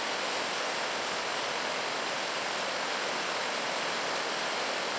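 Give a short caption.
Turbulent river floodwater rushing and churning through a breach in an earthen road embankment, a steady, unbroken rush of water.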